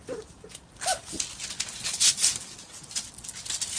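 Young border collie puppies giving a few short, high whimpers in the first second and a half, amid a scatter of rustling and clicking. The rustling and clicking is loudest in the middle.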